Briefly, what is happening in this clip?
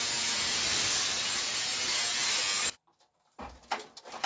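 Angle grinder cutting through the sheet-steel front panel of a ZAZ Tavria, its pitch wavering under load, in two long runs with a string of short bursts between them.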